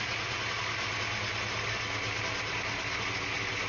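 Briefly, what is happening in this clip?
Band sawmill running steadily while its blade saws a mahogany log lengthwise: a constant mechanical drone with a low hum under a hissing cutting noise, even in loudness throughout.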